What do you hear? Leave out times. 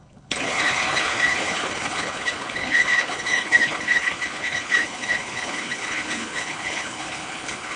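Toy LEGO train's battery motor whirring steadily, with the plastic wheels rattling on the plastic track.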